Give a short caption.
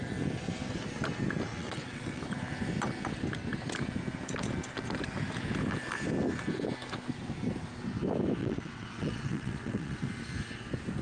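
Golf cart driving along a paved cart path: a steady running noise with frequent rattles and knocks.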